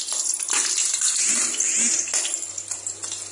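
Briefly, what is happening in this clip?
Battered small fish frying in hot oil in a pan.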